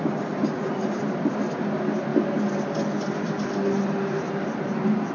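Marker pen writing on a whiteboard: a continuous run of soft scratchy strokes as words are written out.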